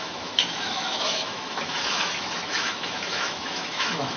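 Metal spatula stirring and scraping rice grains around an oiled wok, a rasping swish on each of the repeated strokes over a light sizzle, kept moving so the rice does not scorch. A sharp tap of metal on the wok about half a second in.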